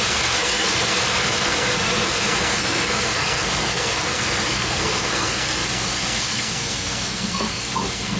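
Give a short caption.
Water boiling up and hissing in a hot frying pan of oil-toasted rice, just added to the pan, the hiss fading steadily as it settles.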